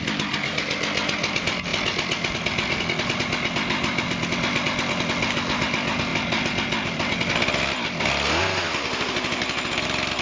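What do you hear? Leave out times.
Chainsaw running under load as it rips lengthwise through a log in an Alaskan chainsaw mill. It runs loud and continuous.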